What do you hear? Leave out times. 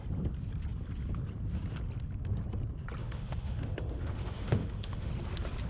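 Wind buffeting the microphone over open water, with splashes and slaps from a hooked fish thrashing at the surface beside a kayak.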